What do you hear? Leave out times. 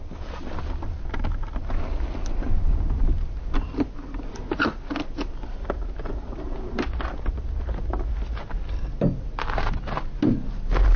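Handling sounds of a hard-shell rooftop tent being folded shut on a Jeep: scattered clicks, knocks and scrapes as the shell and fittings are closed.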